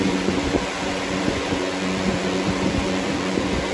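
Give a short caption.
Lasko Cool Colors box fan (model B20301) running: a steady rush of moving air over a constant low motor hum, with some fluttering low rumble from the airflow.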